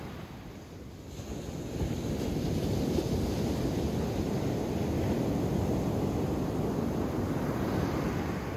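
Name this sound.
ocean surf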